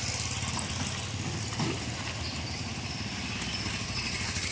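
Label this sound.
vehicle engine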